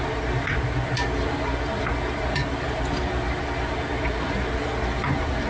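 Wooden spoon clicking against a glass bowl as a salad is stirred and tossed: about half a dozen sharp, irregularly spaced clicks over a low steady background.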